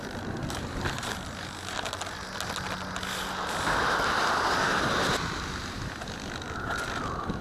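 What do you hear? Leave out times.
Handling noise on the FPV plane's onboard camera as the landed plane is picked up and carried: scattered knocks and clicks.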